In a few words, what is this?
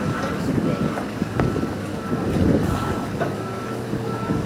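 backup alarm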